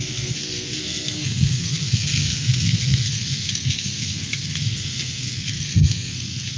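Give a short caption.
Strong wind gusting on an outdoor microphone in a tree, a steady rushing hiss over a low rumble.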